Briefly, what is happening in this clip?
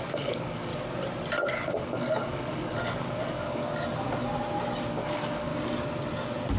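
Wooden pestle pounding tomatoes and chilies in a clay mortar.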